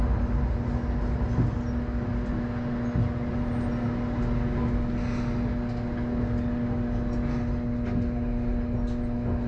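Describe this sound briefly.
Hakodate city tram running along the street, heard from inside the car: a steady low rumble of wheels and running gear with a constant hum.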